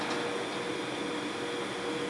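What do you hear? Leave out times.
British Rail Class 92 electric locomotive standing with its equipment running: a steady hum with a constant whining tone.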